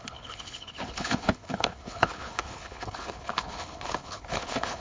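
Irregular knocks, clatter and rustling as potted mai (yellow apricot) seedlings are set down and shoved tightly together in a row, with the loudest knock about one and a half seconds in.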